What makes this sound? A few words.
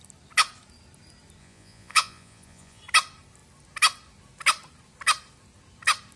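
junglefowl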